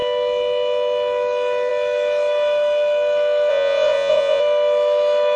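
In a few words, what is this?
siren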